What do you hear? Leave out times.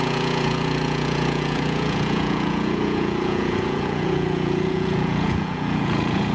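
Engine of an EGN EG360 stand-on tracked mini skid steer running as the machine is driven.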